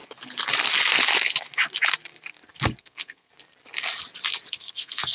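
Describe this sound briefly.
Foil trading-card pack wrapper being torn open and crinkled in the hands: a run of short crackles and rustles.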